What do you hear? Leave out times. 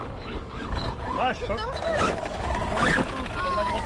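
Electric radio-controlled car driving over gravel.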